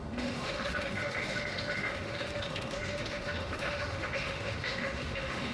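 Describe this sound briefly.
Engine oil trickling from a Kia Rio's emptied oil-filter mount into a drain container: a steady thin pour with fine spattering.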